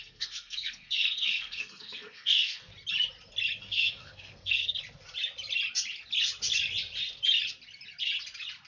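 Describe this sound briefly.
A flock of canaries chirping and twittering without pause, many short calls overlapping.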